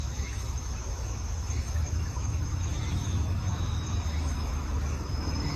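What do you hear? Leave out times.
Autumn insects singing in steady, high-pitched trills over a steady low rumble.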